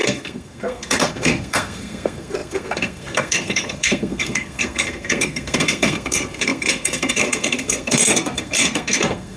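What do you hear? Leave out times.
Hand tools clicking and knocking on metal brake line fittings at a brake master cylinder.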